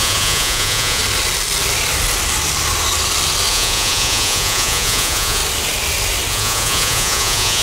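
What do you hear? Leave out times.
A thin stream of rice grains pouring from a hanging metal cone pendulum onto a rice-covered floor, making a steady fine hiss.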